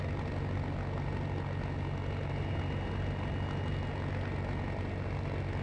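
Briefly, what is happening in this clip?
CH-53E Super Stallion helicopter heard from inside its cabin: a steady low rotor hum under a high turbine whine.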